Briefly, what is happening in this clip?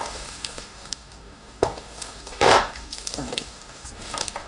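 A few light taps and knocks on a wooden floor as small dog treats are set down by hand.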